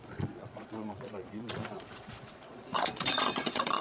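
Men's voices talking in the background, then a loud, harsh burst of noise lasting about a second near the end.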